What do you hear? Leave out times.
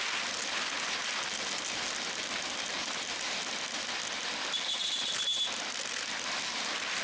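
Steady rushing road noise of a bicycle at speed in traffic: wind and tyre hiss.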